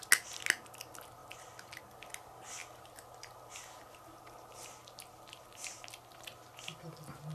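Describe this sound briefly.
Pug puppy chewing and gnawing on a plush toy: faint, irregular wet mouthing sounds and soft clicks.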